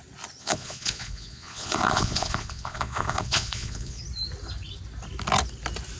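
Metal tweezers scraping and prying into soft, rotten wood of a fallen log, giving scattered sharp clicks and scrapes. The loudest is a click about a second in, followed by a cluster about two seconds in.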